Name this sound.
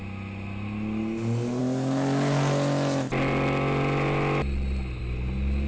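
truck engine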